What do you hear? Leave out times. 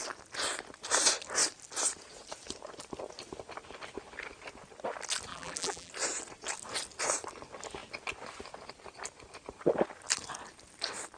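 Close-miked biting and chewing of an egg-yolk and pork-belly zongzi (glutinous rice dumpling): mouth noises in short, irregular bursts, with pauses between bites.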